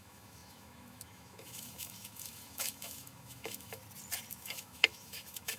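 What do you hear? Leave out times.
Kitchen knife chopping fresh lá mơ (skunkvine) leaves on a round wooden chopping board.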